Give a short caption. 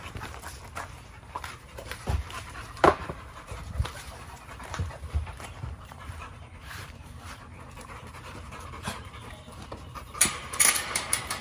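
An American bully dog panting close by, mouth open. Scattered short knocks and clicks run through it.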